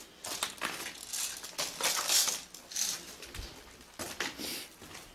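Footsteps crunching and scraping over rubble and debris on the floor of a derelict building, with clothing and gear rustling. An uneven series of crunches, loudest about one and a half seconds in.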